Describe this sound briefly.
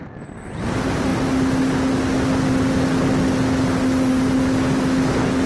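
A model airplane's motor and propeller, heard from a camera mounted on the plane.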